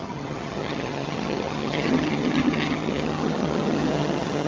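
Sea surf washing against rocks, with wind on the microphone: a steady rushing noise that builds slightly, with a few faint clicks around the middle.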